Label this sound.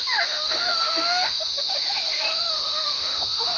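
chicken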